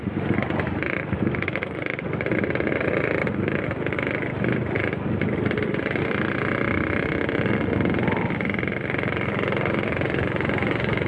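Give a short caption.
Honda Supra motorcycle's engine running at riding speed, heard from the saddle, along with the noise of riding and the engines of the group of motorcycles ahead.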